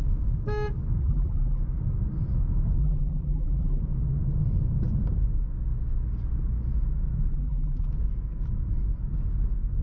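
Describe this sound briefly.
Steady road and engine rumble of a Jeep Avenger with the 1.2 turbo petrol three-cylinder, driving along.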